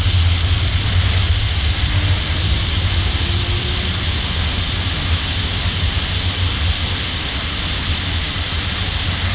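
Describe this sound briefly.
Car driving at speed on a race track, heard through a camera mounted on its hood: a steady low rumble of wind and road noise under a constant hiss, with no clear rise or fall in engine pitch.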